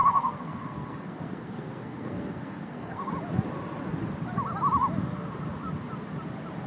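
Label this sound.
bird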